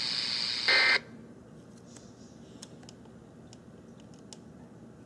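WeatherX RWB8817DT weather radio's speaker hissing with reception static, then a short, loud burst of data tones about a second in, which is the SAME end-of-message code closing the weekly test. The audio then cuts off suddenly. What follows is a quiet room with a few faint clicks from the radio's top buttons being pressed.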